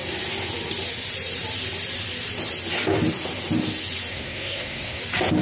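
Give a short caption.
Steady sizzling hiss from a lidded pan of bihon rice noodles cooking down in broth, with scattered sharp pops and clicks.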